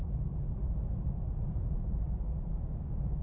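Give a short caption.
Scania P410 car carrier truck running, a steady low rumble of engine and drivetrain heard from inside the cab.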